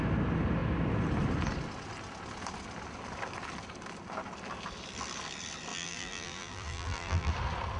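Car interior road and engine noise, a steady low rumble, which cuts off about a second in to quieter open-air street ambience with a few faint clicks.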